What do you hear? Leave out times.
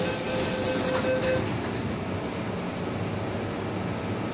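MTR M-Train electric multiple unit running, a steady rumble of wheels and running gear.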